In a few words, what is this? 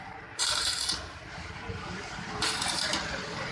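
arc welder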